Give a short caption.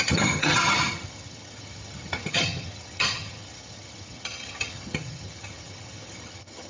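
Scattered light knocks and clatters of hard objects.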